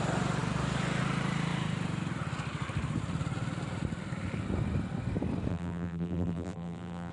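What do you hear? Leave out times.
Small motorcycle engine running steadily while riding.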